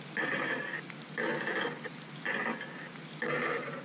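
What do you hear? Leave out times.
Wire leader being twisted by hand into a haywire twist through a hook eye.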